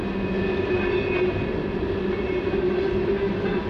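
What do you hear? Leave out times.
Empty steel coal cars of a Union Pacific freight train rolling past on curved track, a steady rumble and clatter of wheels on rail.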